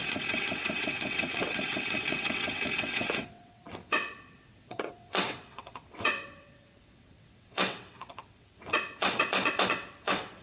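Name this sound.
car starter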